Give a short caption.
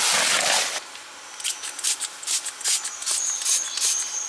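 Outdoor gear being handled and put on: rustling and small clicks throughout.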